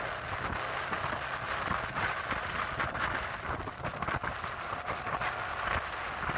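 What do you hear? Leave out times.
Small motorboat running across a lake: engine noise under heavy wind buffeting on the microphone, with many short irregular knocks throughout.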